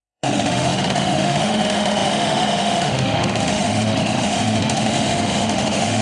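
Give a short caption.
Supercharged pulling truck's engine at full throttle during a pull.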